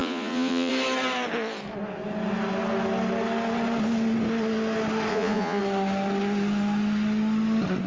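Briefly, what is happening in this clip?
Race car engines accelerating hard uphill at full throttle. The engine pitch climbs through each gear and drops sharply at the upshifts, several times over as different cars go by in turn.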